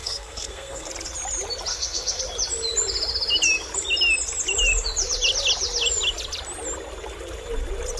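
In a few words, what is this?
birds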